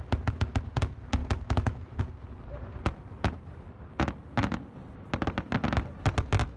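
Aerial fireworks display: a rapid, irregular string of sharp bangs from bursting shells, several a second, thickening into a dense cluster near the end.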